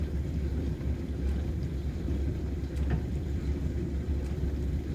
Sound effects > Objects / House appliances
A sound of dishwashed running from a distant distance. Recorded with Zoom H6 and SGH-6 Shotgun mic capsule.